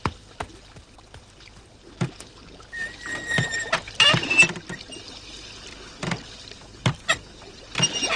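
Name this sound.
water splashing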